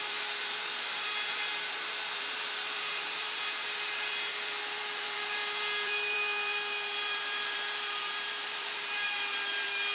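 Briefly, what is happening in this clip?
Compact handheld router running steadily with a high whine, its bit cutting a groove in a high-density polyethylene board. The pitch wavers slightly as the cutter is fed along the plastic.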